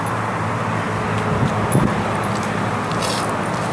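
Steady low hum of road traffic, with a single short knock about halfway through.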